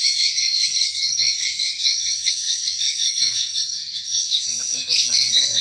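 Edible-nest swiftlets twittering: a dense, unbroken high chirping that fills the swiftlet house.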